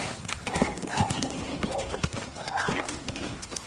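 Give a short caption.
Horses' hooves clopping in a steady walking rhythm as they are led on lead ropes along a paved lane.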